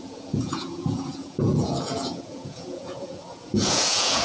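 Marker pen writing on a whiteboard: a few light taps and short strokes, then a longer, louder stroke about three and a half seconds in.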